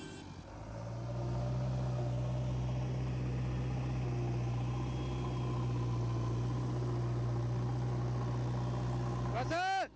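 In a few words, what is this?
backhoe loader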